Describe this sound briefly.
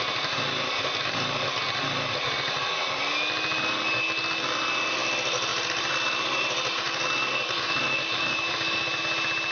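Handheld electric mixer running steadily, its beaters whisking egg-and-sugar sponge batter.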